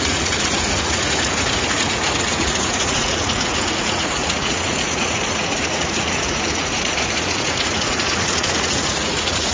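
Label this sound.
water stream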